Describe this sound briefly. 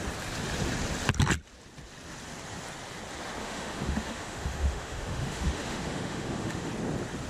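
Rushing river water from a kayak running a shallow rapid, with wind on the microphone.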